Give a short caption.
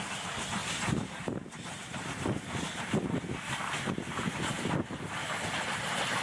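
Goods train hauled by the GWR Hall class 4-6-0 steam locomotive 4953 Pitchford Hall passing, its wagons' wheels clattering over the rail joints.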